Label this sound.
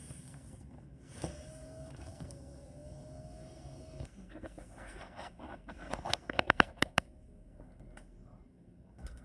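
power seat motor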